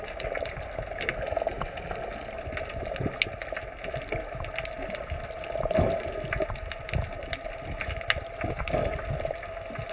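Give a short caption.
Muffled underwater sound picked up by a GoPro in its waterproof housing: a steady hum over a wavering low rumble, with scattered faint clicks.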